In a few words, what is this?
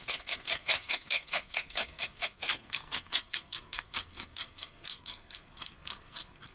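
spice grinder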